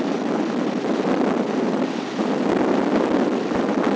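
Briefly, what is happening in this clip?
Wind buffeting a boat-mounted camera's microphone.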